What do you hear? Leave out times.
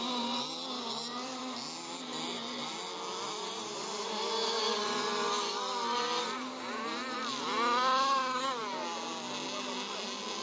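Several 1/5-scale petrol RC cars (Baja-type buggies and trucks) racing together, their small two-stroke engines buzzing and revving up and down in overlapping rising and falling whines.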